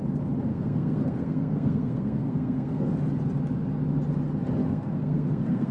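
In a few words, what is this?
boat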